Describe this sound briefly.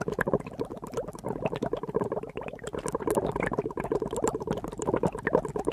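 Water at a rolling boil, bubbling continuously and unevenly, swelling and easing.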